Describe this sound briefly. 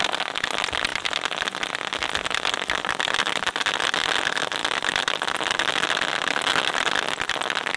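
Bubble wrap being shredded by a twin-shaft shredder: a dense, rapid crackle of bursting bubbles and tearing plastic over the machine's running.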